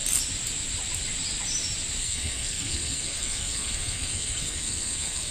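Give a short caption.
Steady high-pitched chirring of insects.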